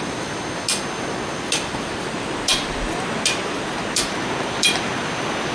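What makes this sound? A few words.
clicking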